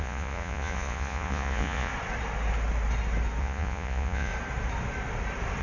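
Steady engine and road noise inside a moving vehicle's cab, a constant low rumble under a wash of tyre and wind noise.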